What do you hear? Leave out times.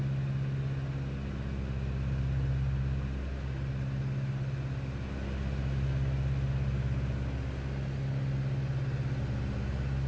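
Beechcraft 18's radial engines running steadily in flight, heard from inside the cockpit.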